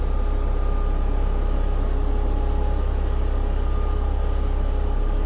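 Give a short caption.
Diesel engine of a small ride-on compactor roller running steadily as the machine travels, a loud low drone with a steady whine above it.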